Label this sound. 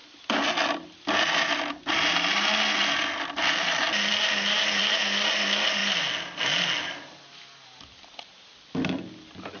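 blender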